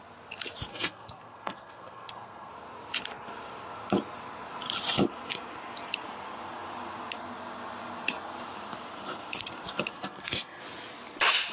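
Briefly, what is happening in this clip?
A string of irregular sharp clicks and knocks, some in quick clusters, over a faint steady background that slowly grows louder.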